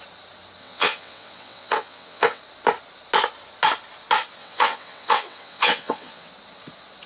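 A hand hammer striking about ten sharp blows, roughly two a second, each with a short ring; the blows stop near the six-second mark.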